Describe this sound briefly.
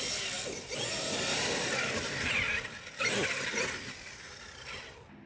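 Traxxas X-Maxx electric RC monster truck running hard on grass: its brushless motor whine rises and falls with the throttle over drivetrain and tyre noise.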